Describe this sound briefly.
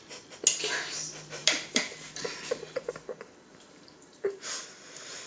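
A metal spoon clinking and scraping against a small ceramic ramekin while scooping pesto.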